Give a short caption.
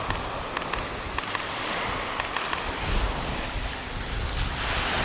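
Small waves washing up a sandy beach, with wind rumbling on the microphone.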